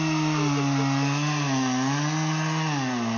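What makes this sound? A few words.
chainsaw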